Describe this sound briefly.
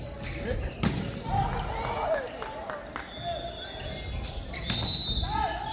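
Indoor volleyball being played in a large, echoing sports hall: players shouting short calls, the ball being struck and thudding, and short high squeaks, typical of shoes on the court floor, scattered throughout.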